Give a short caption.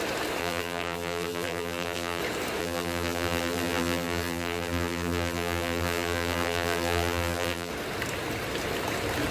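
Heavy rain falling on a corrugated metal roof: a steady, dense patter with no pauses.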